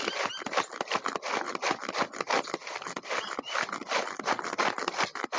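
Plastic push-down manual food chopper worked in quick repeated presses, about three a second: each stroke is a clatter of the plunger and its spinning blades chopping chillies, shallots and garlic in a little water into spice paste.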